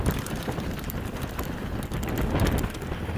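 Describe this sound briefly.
Wind buffeting a chest-mounted camera's microphone as a Nukeproof Scalp downhill mountain bike descends a rocky gravel trail at speed, the tyres and frame rattling over the stones.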